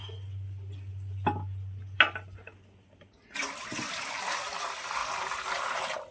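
Water pouring in a stream into a stainless steel bowl for about three seconds, then stopping sharply. Before it come two sharp knocks over a low hum.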